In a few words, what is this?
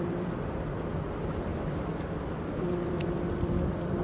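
ship horn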